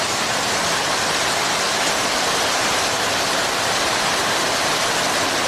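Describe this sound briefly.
Heavy rain falling steadily, a dense, even hiss with no thunder.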